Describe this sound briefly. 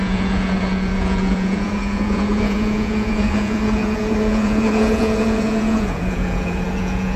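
Motorcycle engine pulling away and accelerating.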